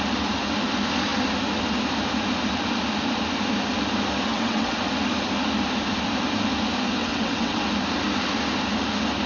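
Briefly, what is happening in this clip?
Steady hiss of a Harder & Steenbeck Infinity CR Plus airbrush spraying paint, over a continuous machine hum.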